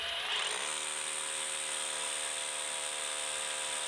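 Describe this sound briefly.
Ridgid Octane SDS Plus hammer drill with a half-inch Bosch SDS bit drilling into a concrete block.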